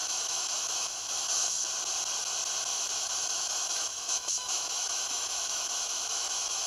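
Steady white-noise hiss from a ghost-hunting device left running to let spirits talk through it, cutting in and out choppily for a moment near the end.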